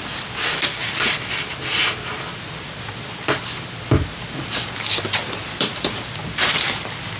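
Handling of a shrink-wrapped cardboard iPad box: scattered light taps, clicks and rustles from fingers on the box, with a dull thump about three and a half seconds in.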